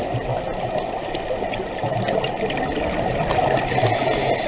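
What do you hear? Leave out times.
Underwater rushing and bubbling heard through a GoPro's waterproof housing.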